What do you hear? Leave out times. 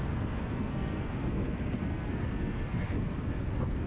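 Wind buffeting the microphone over the road noise of a moving car, a steady low rumble.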